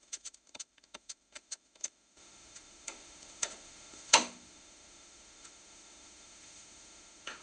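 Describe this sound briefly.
Scattered small metallic clicks and clinks of socket cap screws and tools being handled while bolting a CNC router's Z-axis plate.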